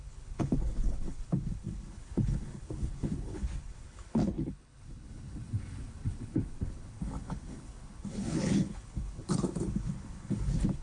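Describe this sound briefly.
Hands working vinyl upholstery around a kick panel board on a workbench: irregular taps, knocks and rustling as the material is pulled and pressed down, over a low rumble.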